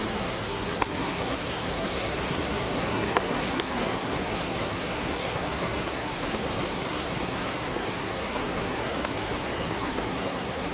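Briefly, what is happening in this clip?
The Athabasca River rushing over a rocky bed.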